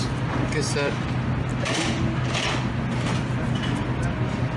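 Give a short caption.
Restaurant dining-room ambience: a steady low hum under indistinct background talk, with a few sharp clinks of dishes and utensils.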